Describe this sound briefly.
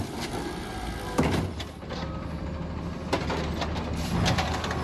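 Automated side-loader garbage truck at work: its engine runs steadily while the mechanical arm lifts and dumps curbside carts, with a dozen or so sharp clanks and bangs as carts and arm knock together.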